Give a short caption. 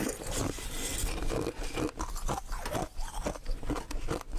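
Close-miked cracking and crunching of thin sheet ice being snapped and bitten, a dense run of sharp cracks throughout.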